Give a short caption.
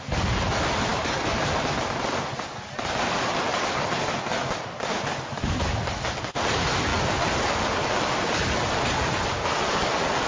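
Dense, continuous crackle of rapid firecracker and fireworks bangs over crowd noise at a Cuban street festival (parranda).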